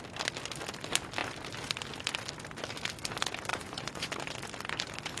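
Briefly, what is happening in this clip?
Wood campfire burning with a dense, irregular crackle of small pops and snaps over a soft, steady rush of flame.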